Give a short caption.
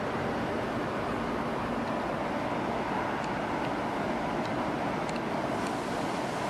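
Steady, even machinery noise of a tube-bending workshop.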